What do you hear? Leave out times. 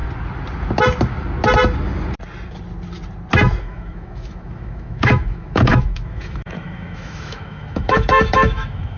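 Short toots from the steering-wheel horns of Korean cars, Kias among them, taken car after car. Each beep is brief, and most come in quick pairs.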